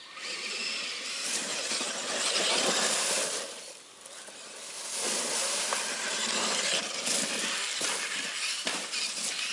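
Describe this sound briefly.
Traxxas E-Maxx electric RC monster truck running across grass: the high-pitched whine of its electric motors and drivetrain, swelling and fading several times as it speeds up and slows.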